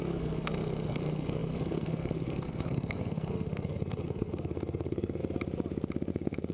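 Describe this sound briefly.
2006 Yamaha WR250F dirt bike's 250 cc four-stroke single-cylinder engine running under load along a dirt trail, its pitch stepping up and down several times with throttle and gear changes. Loose stones clatter and scrape under the tyres.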